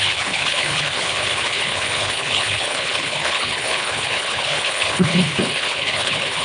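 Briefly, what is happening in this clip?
Vegetables and sauce sizzling in a non-stick wok as a plastic spatula stirs and scrapes through them.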